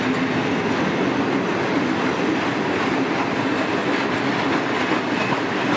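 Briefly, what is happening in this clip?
Freight train of loaded fuel tank wagons rolling past close by, the wheels clattering steadily over the rails.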